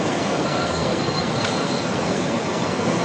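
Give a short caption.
Steady background room noise, an even hiss with a faint thin high tone running through it, during a pause in speech.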